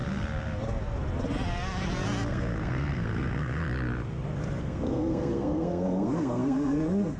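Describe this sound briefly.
TM 125 MX two-stroke motocross engine at full race pace, its pitch climbing hard and dropping again and again through throttle and gear changes, with wind rumbling on the microphone.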